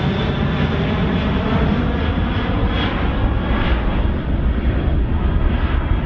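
Jet airliner taking off at high power: a loud, deep engine rumble with a thin high whine that slowly falls in pitch.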